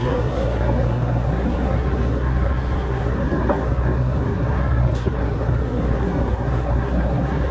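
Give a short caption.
Kobelco SK200 crawler excavator's diesel engine running steadily under working load as it digs and slews. A hydraulic whine rises in and out with the arm and bucket movements.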